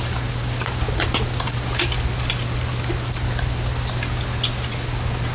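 Steady low electrical hum from a trail camera recording at night, with scattered faint clicks and ticks, a cluster of sharper ones between about a half and three seconds in.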